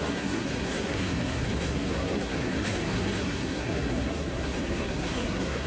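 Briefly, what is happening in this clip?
Norfolk Southern mixed freight train's tank cars and covered hoppers rolling steadily past, their wheels clacking over the rail joints and the crossing with a continuous rumble.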